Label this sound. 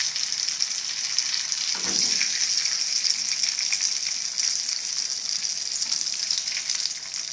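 frying fish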